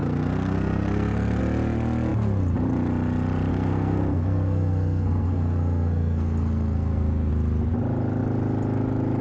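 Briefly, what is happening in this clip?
Motorcycle engine and exhaust heard from the rider's seat while riding on an expressway.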